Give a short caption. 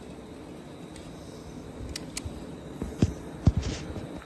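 Hand-work noise at a motorcycle's engine mount: a dozen or so scattered light clicks and knocks of metal tools and parts being handled.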